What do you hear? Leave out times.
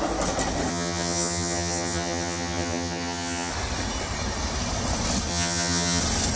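Multi-tone horn of twin ALCo diesel locomotives sounding two long blasts.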